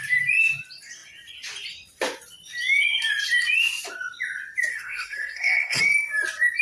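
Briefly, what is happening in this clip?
Young male white-rumped shama singing.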